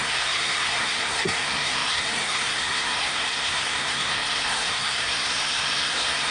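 HO scale model freight cars rolling along the layout's track, a steady even rolling noise, with one sharp click a little under one and a half seconds in.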